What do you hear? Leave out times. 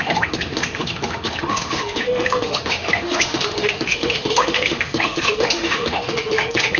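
Cooking oil being poured from a plastic bottle into a metal pan: a continuous pouring splash with irregular glugging as air gulps back into the bottle.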